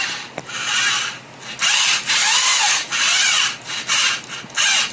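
A balancing robot's small electric drive motors whirring in short bursts, about one or two a second. Each burst's whine rises and falls in pitch as the motors speed up and slow down to keep the robot balanced. The bursts get louder from about two seconds in.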